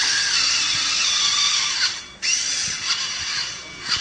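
Small geared electric motors of a VEX robot whining as its chain lift moves a cube. The whine shifts in pitch, stops abruptly about two seconds in, then comes back fainter for about a second.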